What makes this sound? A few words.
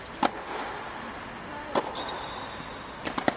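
tennis ball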